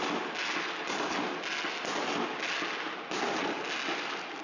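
Fireworks going off in a dense, continuous barrage of overlapping bangs and crackling, with a fresh run of louder bangs about three seconds in.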